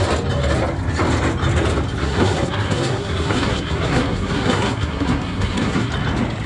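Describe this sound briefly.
Welger AP 730 small square baler running off a tractor's PTO, the tractor engine running steadily under a continuous mechanical clatter from the baler's drive.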